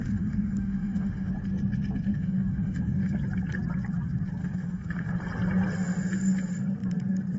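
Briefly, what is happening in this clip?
Underwater sound of a scuba diver breathing through a regulator.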